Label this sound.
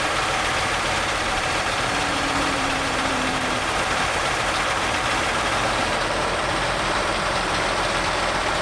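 truck engine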